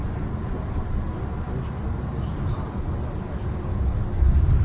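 Steady low rumble of a coach's engine and tyres at motorway speed, heard from inside the cabin, swelling louder briefly near the end.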